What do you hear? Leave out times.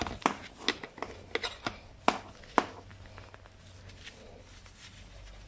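A blade cutting and scraping the plastic sheath and insulation off a white electric cable, stripped by hand in clusters of short scrapes and clicks.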